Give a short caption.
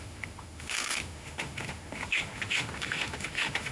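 Pembroke Welsh Corgi chewing lettuce leaves: a long run of irregular, crisp crunches.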